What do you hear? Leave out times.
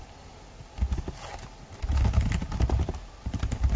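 Typing on a computer keyboard: a run of irregular keystroke clicks in quick bursts with short pauses.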